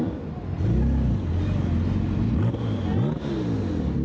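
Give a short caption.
Porsche 997 911 Turbo's twin-turbocharged flat-six being revved again and again, its pitch rising and falling with each blip of the throttle.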